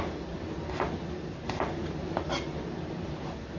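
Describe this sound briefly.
Small kitchen knife chopping fresh ginger root on a plastic cutting board.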